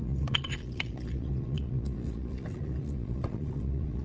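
Pastry brush dabbing egg wash onto a puff-pastry lid: a few soft, wet, sticky clicks, two about half a second and a second in and two more near the end, over a steady low hum.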